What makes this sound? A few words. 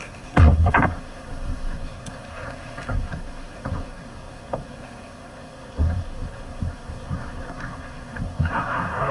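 kayak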